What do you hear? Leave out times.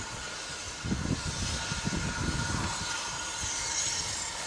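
BR Standard Class 2MT steam locomotive drifting slowly tender-first with its coaches: a low rumble with a faint hiss, broken by irregular gusts of wind on the microphone.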